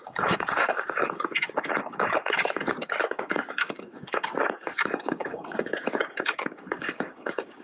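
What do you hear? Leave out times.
Ice skate blades scraping and chattering over rough, bumpy natural lake ice, stride after stride, a continuous rasp broken by many clicks and knocks that swells and fades unevenly.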